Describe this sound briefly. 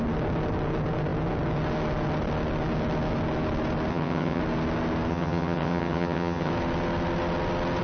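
Open-wheel race car's engine heard onboard under hard acceleration, its pitch climbing slowly.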